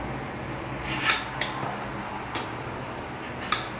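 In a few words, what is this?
spoon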